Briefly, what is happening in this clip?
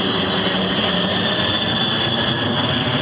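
Boeing 747's four jet engines at climb power just after takeoff, passing low overhead.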